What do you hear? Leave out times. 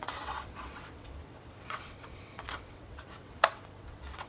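Styrene hull parts of a Das Werk 1/72 U9 U-boat kit rubbing and clicking against each other as they are handled and pressed together dry, with scattered sharp snaps as the parts connect.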